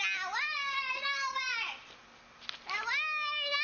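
A girl singing in a high voice, long drawn-out notes that glide up at the start and fall away at the end. She breaks off for under a second about two seconds in, then starts again.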